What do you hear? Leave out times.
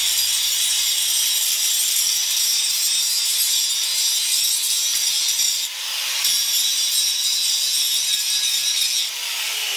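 Makita angle grinder grinding steel held in a bench vise.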